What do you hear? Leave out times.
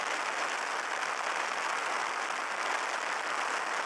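Steady, loud rush of wind buffeting the microphone aboard an open weight-shift microlight trike in flight, mixed with the drone of its engine and propeller.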